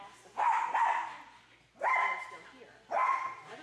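A dog barking sharply four times: two barks close together just under a second in, then one about every second after. Each bark echoes in a large indoor arena.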